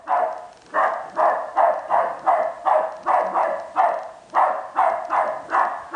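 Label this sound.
dog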